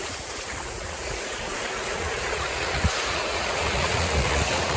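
Waves washing onto a sandy beach, with wind gusting on the microphone; the surf grows louder toward the end, and there is a brief thump about three seconds in.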